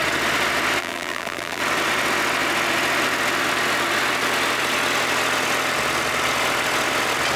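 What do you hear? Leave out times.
Terraplane TD38 (Dongfeng) tractor's diesel engine running steadily, heard from the operator's seat while the front loader is worked to dump and spread gravel.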